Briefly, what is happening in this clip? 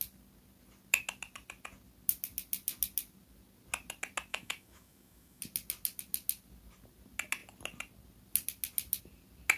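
Cockatiel making short bursts of rapid clicking, about eight to ten quick clicks per burst.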